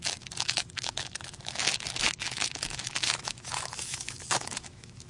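Foil wrapper of a hockey card pack crinkling and crackling in gloved hands as it is torn open, in quick irregular bursts that die down about four and a half seconds in.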